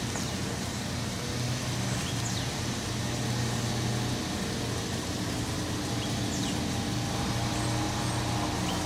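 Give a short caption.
A steady low mechanical drone, like a distant engine, wavering slightly in strength, with faint short high chirps scattered over it.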